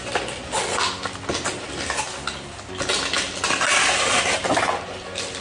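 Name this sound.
cardboard box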